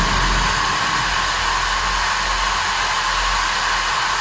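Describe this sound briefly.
Corded electric hand drill spinning fine sandpaper inside a motorbike carburetor's throttle bore, scouring off the gummy deposit that makes the throttle stick.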